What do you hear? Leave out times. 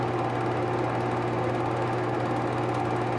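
Steady mechanical whir and hum of a film projector running, with several held tones and an even level throughout.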